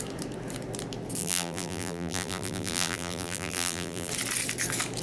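Hockey card pack wrapper being torn open and crinkled by hand: a run of irregular crackling rustles, loudest in bursts through the middle and near the end.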